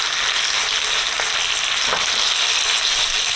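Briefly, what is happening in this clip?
Olive oil and pasta water sizzling in a nonstick frying pan while spaghetti is stirred and tossed with a wooden spoon.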